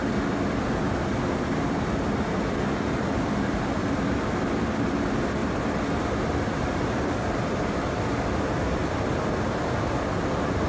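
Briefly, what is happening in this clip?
Heliot KNITDRY four-chamber tensionless relax dryer running: a steady drone from its air-circulation fans and conveyor, with a faint low hum in it.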